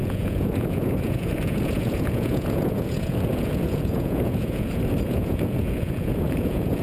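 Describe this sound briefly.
Mountain bike rattling and rumbling continuously as it rides fast down a rough gravel and rock dirt track, with tyres crunching over stones and frame and handlebar parts clattering.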